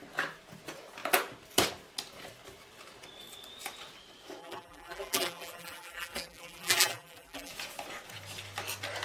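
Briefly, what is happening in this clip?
A cardboard retail box being unpacked by hand: flaps pulled open and cardboard packaging pieces handled. It gives irregular scrapes, rustles and light taps against a wooden tabletop.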